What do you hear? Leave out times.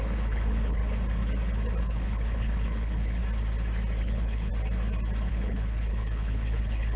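Drain jetting unit's engine running steadily, a constant low hum, while its high-pressure hose works inside the drain to clear the blockage.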